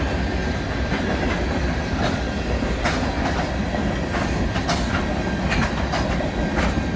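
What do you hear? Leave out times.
Freight train of tank cars and covered hoppers rolling past: a steady rumble of steel wheels on rail.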